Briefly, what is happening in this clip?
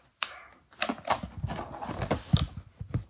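Hands opening a clear plastic product box: irregular sharp clicks and taps on the hard plastic, with crinkling and scraping as the sealed edge is cut and the paper insert is slid out of the plastic sleeve.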